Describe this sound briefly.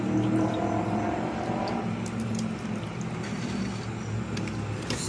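Metal spoon clinking against a ceramic soup bowl.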